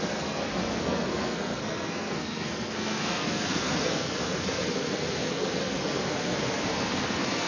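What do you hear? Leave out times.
Steady rush of ocean surf with wind buffeting the microphone.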